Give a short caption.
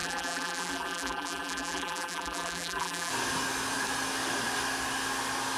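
Dog grooming dryer blowing steadily with a constant hum as a toy poodle's coat is fluff-dried.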